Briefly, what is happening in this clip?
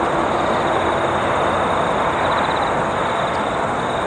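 Airbus A380 jet engines on the landing rollout.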